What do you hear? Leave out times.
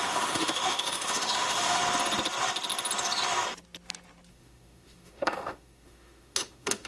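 Chinese mini metal lathe running and cutting acetal plastic stock with a radius tool to form a bending mandrel.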